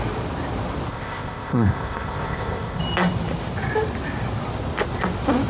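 A cricket chirping in a fast, even, high-pitched pulse that stops about four seconds in. Over it come a short low sound from the man about halfway, a sharp click a little later, and a breath of cigar smoke blown out near the end.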